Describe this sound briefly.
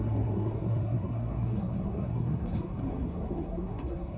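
Eurasian tree sparrows chirping.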